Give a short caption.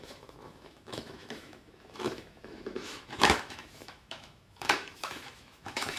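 Close handling of a small hard PVC blind-box figurine and its parts: irregular sharp clicks and taps of plastic on plastic and on the tabletop.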